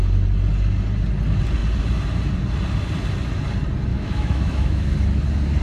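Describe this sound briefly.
Taxi driving, heard from inside the cabin.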